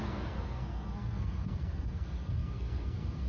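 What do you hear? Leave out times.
Low, steady rumble of jet aircraft engines from a formation flying in the distance, swelling and easing.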